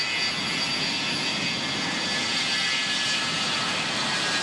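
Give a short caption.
Air Force One, a four-engine Boeing 707 (VC-137C) jet, taking off at full thrust.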